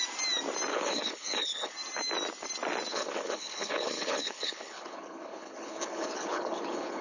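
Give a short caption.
Handheld rotary engraving tool running at high speed with a high-pitched whine, dipping briefly in pitch as it cuts into wood, with scraping clicks.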